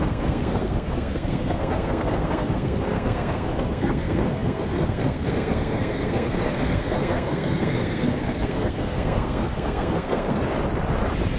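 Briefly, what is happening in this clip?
Ocean surf breaking and washing up a sandy beach, with strong wind buffeting the microphone.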